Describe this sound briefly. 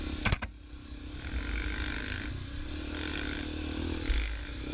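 Dual-sport motorcycle engine running under way on a sandy dirt track, its pitch rising and falling with the throttle.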